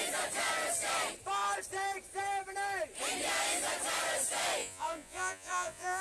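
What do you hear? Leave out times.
Protest crowd shouting a chant in rhythm, short shouted syllables coming in quick even runs with brief breaks between them.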